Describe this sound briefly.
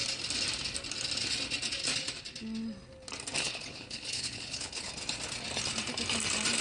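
Metal shopping cart being pushed across a concrete floor, its wheels and frame giving a steady rapid rattle.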